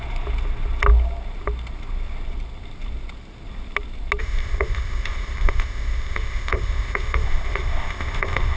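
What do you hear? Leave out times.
Mountain bike riding down a dirt and gravel track, heard from a helmet-mounted camera: wind buffeting the microphone, with tyres rolling over the surface and the bike rattling.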